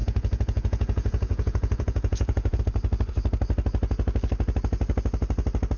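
Quad bike (ATV) engine idling close by, an even, rapid chuffing of about a dozen exhaust beats a second.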